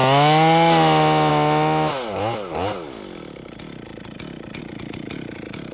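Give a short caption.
Two-stroke chainsaw cutting a downed log.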